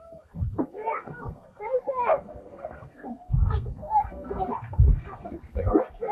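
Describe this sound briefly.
Voices of children and adults calling and chattering in short bursts, without clear words.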